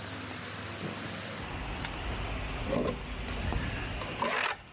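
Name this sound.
truck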